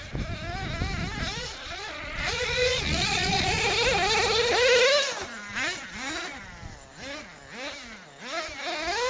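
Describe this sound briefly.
Small two-stroke glow-fuel engine of a BSD 1/10 nitro 4WD monster truck revving as the truck drives.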